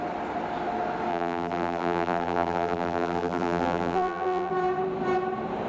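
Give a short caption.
Passenger train pulling in behind an electric locomotive, wheels rumbling steadily on the rails.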